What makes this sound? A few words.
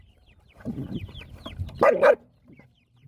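dog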